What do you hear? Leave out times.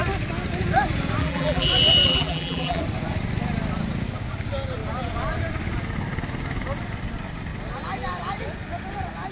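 Several men's voices talking in the background over a steady low rumble.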